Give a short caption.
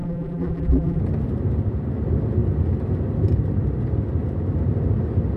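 Steady low rumble of a moving car heard from inside the cabin, road and engine noise blended, with a few brief knocks along the way.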